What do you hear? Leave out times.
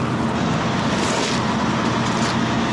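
Heavy diesel recovery equipment running steadily under a string of short cracks and crunches from the wrecked trailer and its debris.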